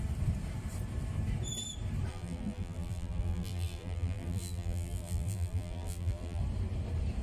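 Street ambience: a steady low rumble of passing traffic, with scattered light clicks and clinks and a brief high chirp about two seconds in.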